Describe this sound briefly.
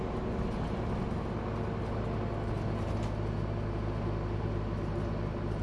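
Scania double-decker bus's diesel engine heard from inside the passenger saloon, being worked hard.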